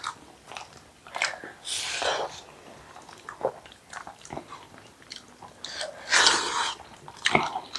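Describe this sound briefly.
Two people eating rice and fish curry by hand: chewing and biting, heard as irregular bursts of close, wet mouth sounds.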